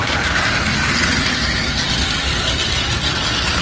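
Bachmann Spectrum HO scale doodlebug motor car running along the track: a steady mechanical whir from its small electric motor and gears, with faint clicking from the wheels on the rails. It runs smooth and not too loud.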